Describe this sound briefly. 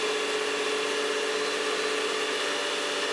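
A 2004 Nissan Quest's 3.5-litre VQ35 V6 engine runs steadily at raised revs.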